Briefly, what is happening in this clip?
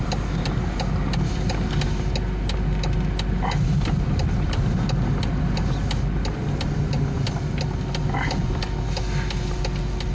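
Engine and road noise of a moving car heard from inside the cabin, a steady low rumble.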